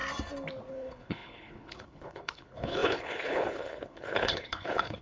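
Close-up eating sounds: noodles being slurped and chewed, with sharp clicks of forks on a metal plate. The loudest stretch, a long slurp, comes in the middle.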